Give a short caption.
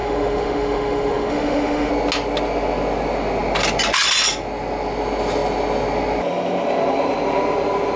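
Steel clinking at a coal forge.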